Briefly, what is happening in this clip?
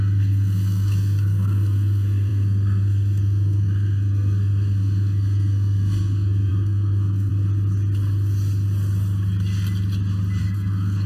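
A steady low hum, unchanging throughout, with faint background noise above it.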